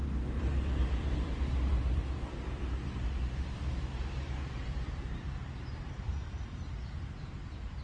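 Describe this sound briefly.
A motor vehicle passing on the nearby highway.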